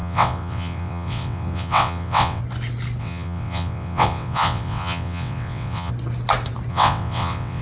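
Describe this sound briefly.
White slime being kneaded, folded and squeezed by hand, giving irregular sharp pops and clicks, sometimes in quick pairs, over a steady low hum.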